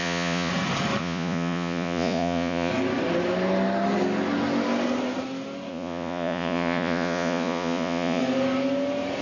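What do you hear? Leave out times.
Sports car and supercar engines accelerating hard, several cars in turn, each engine note climbing in pitch through the gears and dropping back briefly at each upshift.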